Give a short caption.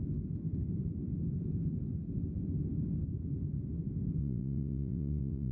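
Boeing 737-700 cabin noise through the takeoff roll into the initial climb: the CFM56-7B turbofans at takeoff thrust and the rush of air over the fuselage make a steady, loud low rumble.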